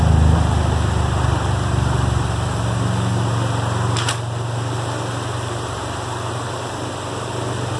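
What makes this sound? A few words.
stream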